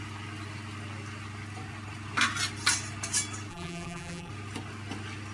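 A metal ladle clinking against a steel pot of rasam, several quick clinks about two and a half to three and a half seconds in, over a steady low hum.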